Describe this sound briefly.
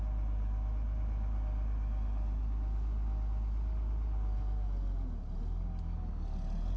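Diesel engine of a Volvo G710B motor grader running steadily under load while it grades gravel, a deep rumble with a steady whine over it.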